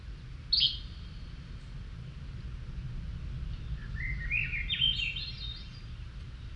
Warren Lake Cape Breton Highlands National Park Nova Scotia
Warren Lake in the Cape Breton Highlands National Park in Mid June. You can hear Swainsons Thrush, Least Fly Catcher, Coyote Barking, ocean surf and the sounds of Lobster Fishermens boats as they collect traps.
NS, Canada, 13 June 2010